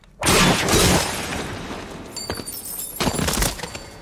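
Glass shattering in a loud crash about half a second in, with high tinkling as the pieces fall, and a second loud crash about three seconds in.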